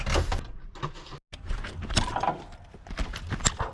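A series of knocks and clatters from a lorry cab door and fittings, over the low rumble of the truck's idling engine, broken by a sudden cut to silence about one and a half seconds in. After it, scattered knocks and rattles of gloved hands working a curtain-side trailer's strap.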